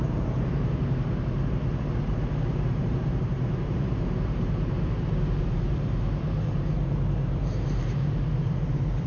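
Inside the cabin of a moving Honda car: a steady low drone of engine and tyre noise while driving on a winter road.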